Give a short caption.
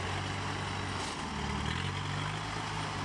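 Tractor and combine harvester engines running hard under load as the tractor tries to pull the harvester, sunk in mud, free.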